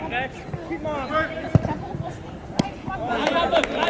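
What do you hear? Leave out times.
Footballers' voices shouting and calling across the pitch.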